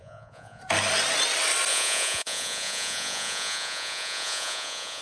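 Ryobi sliding miter saw crosscutting a thick wooden beam. A short rising whine as the motor spins up, then a sharp, loud onset of cutting about half a second in as the blade bites into the wood. Over the last two seconds a falling whine as the blade winds down.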